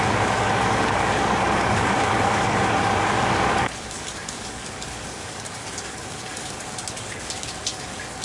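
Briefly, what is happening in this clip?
Steady rain with light pattering drops over several short outdoor shots.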